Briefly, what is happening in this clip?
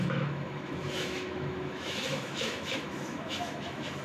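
Kitchen utensils being handled on a counter: about a dozen separate knocks and clinks of pots, lids and jars being picked up and set down, irregularly spaced, over a steady low background hum.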